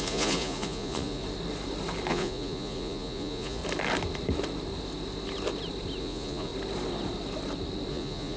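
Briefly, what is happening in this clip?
A greater one-horned rhinoceros grazing, with scattered short rustles and crunches of grass being torn and chewed.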